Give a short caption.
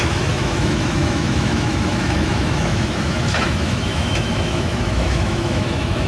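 Steady low street noise with a continuous rumble, broken by a few light clicks.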